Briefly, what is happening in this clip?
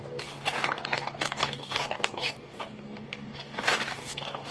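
Paper sheets being handled, folded and creased, giving dense, irregular rustling and crackling, over a steady low hum.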